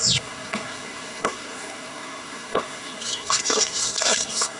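Stone roller knocking and crushing onions and chillies on a flat grinding stone: a few separate sharp knocks, then a quick run of crunching, scraping strikes about three to four and a half seconds in.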